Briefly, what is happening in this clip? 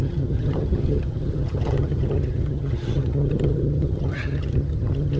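Heavy wind buffeting on the microphone while a cyclocross bike is ridden at race pace, a steady low rumble with scattered light clicks and knocks.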